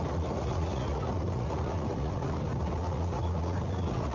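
A train running along, heard from on board: a steady low rumble under a constant rushing noise.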